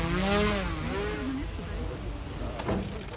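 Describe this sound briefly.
Small quadcopter drone's propellers whining as it is hand-launched.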